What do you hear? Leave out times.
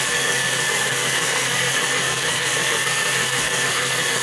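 Hornby model of a Princess Coronation Class steam locomotive running flat out on a rolling road: the electric motor and gears give a steady whir, with a thin high whine, while the driving wheels spin on the rollers.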